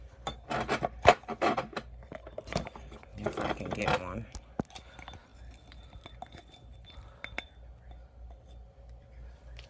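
A spoon clinking and scraping in a glass jar of dried cocolmeca root, with the chunks rattling. It comes as two busy bursts of clatter in the first half, then scattered light clicks.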